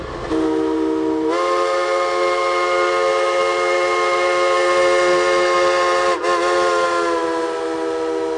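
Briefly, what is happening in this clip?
Multi-note chime steam whistle of a geared logging steam locomotive sounding several blasts.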